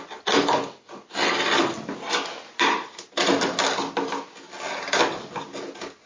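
Carving gouge pushed by hand through birch, paring shavings out of the hollow of a spoon bowl: a series of short scraping cuts, about one a second.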